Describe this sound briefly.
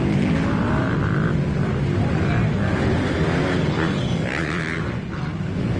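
Several pit bike engines racing in an indoor arena: small single-cylinder engines running and revving together.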